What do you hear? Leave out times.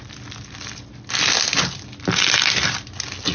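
Clear-base slushy slime packed with small beads being squeezed, poked and pressed by hand, giving irregular crunchy crackling.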